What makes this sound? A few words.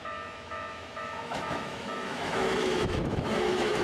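level crossing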